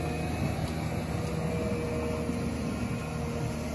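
Caterpillar 930K wheel loader's diesel engine running steadily as the loader pushes snow with its bucket.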